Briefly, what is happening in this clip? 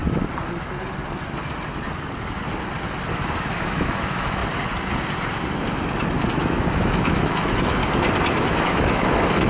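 Steady rumble of travel on a rough road with wind on the microphone.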